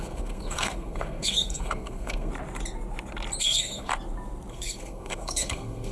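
Hands handling a plastic Polly Pocket compact playset and its cardboard box: scattered small plastic clicks and taps with short bursts of rustling.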